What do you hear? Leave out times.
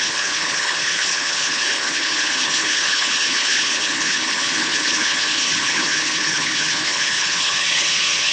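Small electric angle grinder running steadily, fitted with a homemade paper cutting disc that is pressed against a plastic motorcycle helmet shell. It gives a constant high whine with no change in speed.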